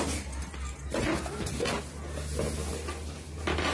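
Latex balloons being pushed about and rubbing against each other, a few short rubs and bumps, over a low steady hum.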